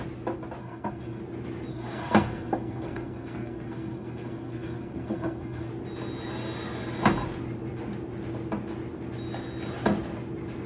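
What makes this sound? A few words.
furnace parts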